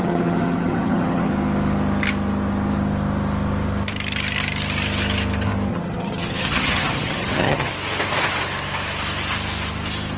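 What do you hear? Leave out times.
An engine running steadily.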